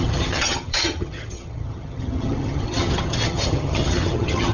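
Clatter of kitchen utensils: a knife and a plastic strainer knocking against an aluminium pot and a bench, two sharp knocks in the first second and a few lighter ones later.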